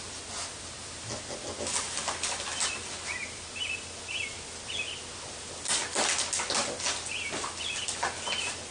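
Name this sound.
bird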